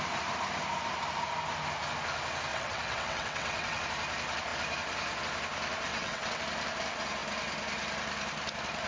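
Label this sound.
motorcycle engine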